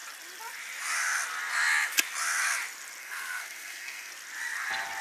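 Crows cawing several times, with one sharp click about two seconds in.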